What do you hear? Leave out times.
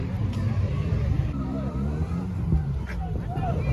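Off-road 4x4's engine working hard through deep mud.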